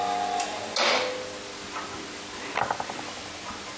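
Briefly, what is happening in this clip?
Hörz tower-clock hand movement driven by its DC II master clock: a click.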